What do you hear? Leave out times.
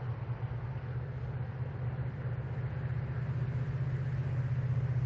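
Korail 7400-class diesel-electric locomotive approaching with a steady low engine drone that grows louder as it nears, hauling a train of subway cars.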